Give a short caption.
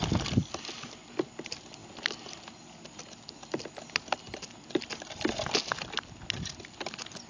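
Birds feeding on scattered food: an irregular patter of pecking taps on a hard surface, with a few louder dull bumps.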